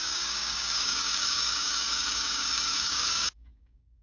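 Cordless drill with a small bit running steadily, boring a hole in a carved wooden lure to take a BB weight; the motor stops abruptly about three and a half seconds in.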